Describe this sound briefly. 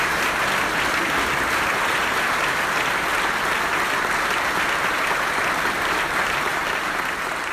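Audience applauding.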